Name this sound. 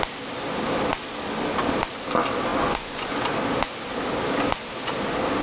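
pulse coil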